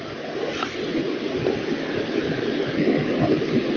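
Shallow river rushing over rocks: a steady, even noise of running water.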